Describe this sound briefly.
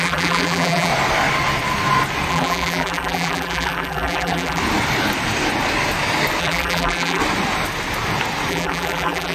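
Street noise.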